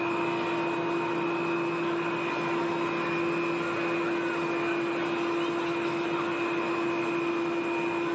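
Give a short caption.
Steady mechanical drone of the cable car station's gondola drive machinery: a constant low hum with a thin higher whine over it.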